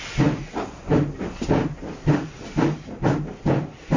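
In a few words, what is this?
steam locomotive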